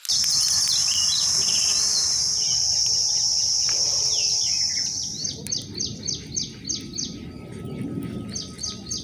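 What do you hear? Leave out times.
Four bursts of rapid clicking, like typewriter keys, with silent gaps between them.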